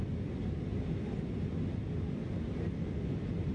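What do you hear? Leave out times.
Steady, deep cabin rumble of a jet airliner in flight, heard from inside the cabin at a window seat.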